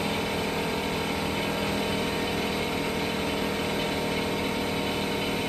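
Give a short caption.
Air compressor running steadily, a constant machine hum over a hiss, feeding air through a hose into a tractor tire to seat it back on its rim.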